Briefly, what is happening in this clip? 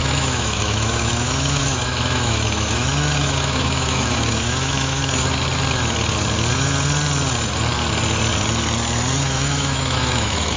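Chainsaw running and cutting into a tree trunk.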